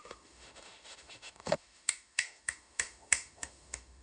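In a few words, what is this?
clicking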